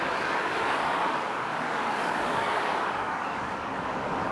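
Steady rushing engine noise, even in level throughout, with no single vehicle or aircraft passing close by.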